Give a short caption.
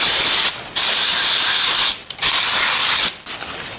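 A valve being lapped into its seat in a Harley-Davidson Evolution Sportster aluminium cylinder head: gritty metal-on-metal rubbing with grinding paste. It runs as a fast, even scratching.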